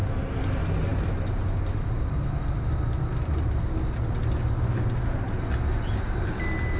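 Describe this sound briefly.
City bus engine and drivetrain running as the bus drives along, a steady low drone with rattles, heard from inside the bus.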